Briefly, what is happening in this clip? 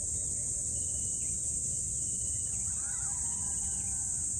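Steady, high-pitched insect chorus droning without a break, with faint short bird calls repeating in the background.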